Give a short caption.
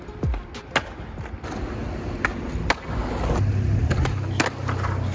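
Skateboard wheels rolling on pavement with a low rumble, broken by several sharp clacks of the board on the ground.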